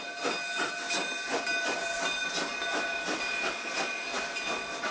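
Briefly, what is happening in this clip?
A standing Cumbres & Toltec K-36 2-8-2 narrow-gauge steam locomotive hissing steam. A fast, even pulsing beat runs through the hiss, and steady high tones sound through most of it.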